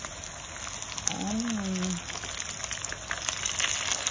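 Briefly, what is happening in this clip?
Dried salted fish frying in a pan of hot oil.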